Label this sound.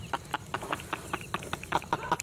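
laughter and scream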